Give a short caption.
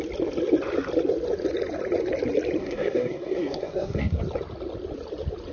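Water trickling and gurgling steadily into a swimming pool's overflow gutter through its grating.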